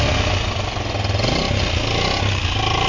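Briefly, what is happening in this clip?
Bera Kavak 150 cc single-cylinder motorcycle engine running at idle just after an electric start, its note rising and falling slightly a few times.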